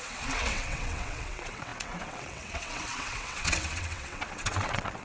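Road vehicle passing close by: a rush of engine and tyre noise with low rumble, loudest in the first second or two.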